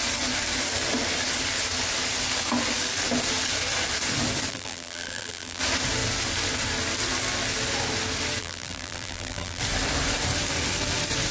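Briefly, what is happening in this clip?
Corn kernels sizzling steadily in a non-stick frying pan while a spatula stirs them, with occasional sharp knocks of the spatula against the pan.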